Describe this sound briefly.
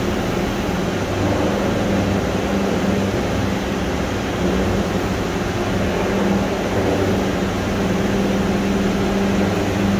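Toshiba BP-150 horizontal boring mill running under power.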